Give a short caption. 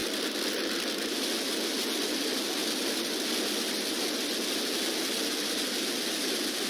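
Funny car drag-racing engines running at idle: a loud, steady roar that holds unchanged throughout, with no revving.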